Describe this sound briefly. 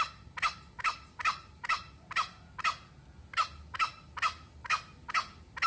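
Male green junglefowl giving its lure call.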